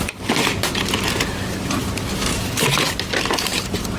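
Clear plastic strawberry punnets being picked up and handled, with irregular crackles and clicks from the thin plastic over steady background noise. A cluster of sharper clicks comes about two and a half seconds in.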